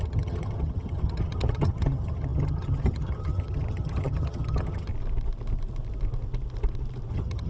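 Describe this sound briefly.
Mobility scooter riding along a road: a steady low rumble and hiss of the ride.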